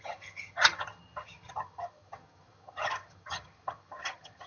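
Silicone spatula stirring a thick, wet spice-and-onion paste in an enamel bowl: irregular soft scrapes and clicks against the bowl, with one sharper knock a little under a second in.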